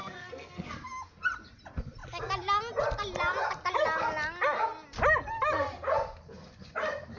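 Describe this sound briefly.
A dog barking repeatedly in short, high calls, with whines in between.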